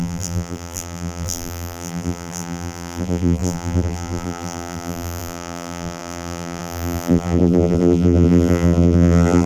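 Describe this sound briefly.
Street ambience: wind rumbling in irregular gusts on the microphone.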